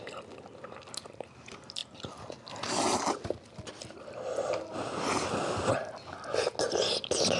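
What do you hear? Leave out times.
Close-up mouth sounds of two people eating spaghetti and meatballs: chewing.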